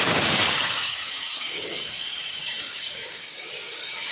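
Loud, steady hiss of compressed air venting from an LHB coach's air brake equipment as its FIBA device is reset by hand. The hiss breaks for a moment at the start, then eases somewhat about three seconds in.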